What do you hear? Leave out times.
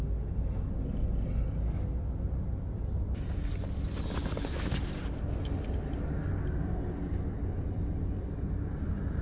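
Steady low rumble of a double-decker highway coach's engine and road noise, heard from inside the cabin as it drives.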